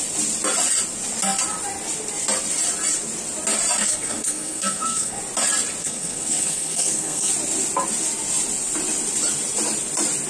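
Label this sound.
spoon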